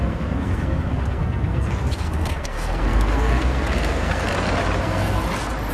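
Road traffic going by, a steady rumble that swells about three seconds in as a heavier vehicle passes.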